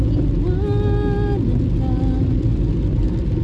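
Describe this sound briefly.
Steady low rumble of a car driving on a wet road, heard from inside the cabin: engine and tyre noise.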